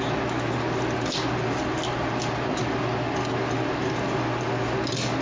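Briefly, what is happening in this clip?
Small scissors snipping and clicking at the thin metal supports holding a vacuum tube's mica insulator: scattered sharp clicks.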